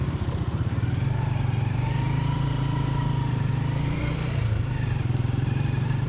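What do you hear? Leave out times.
Honda CG 125's single-cylinder four-stroke engine running steadily while riding.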